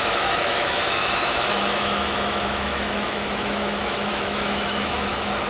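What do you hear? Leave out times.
Radio-controlled model jet boat running across the water, its drive motor giving a steady whine over a continuous rushing hiss.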